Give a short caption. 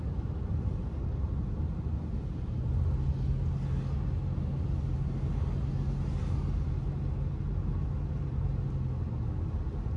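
Car driving on a wet road, heard from inside the cabin: a steady low road and tyre rumble.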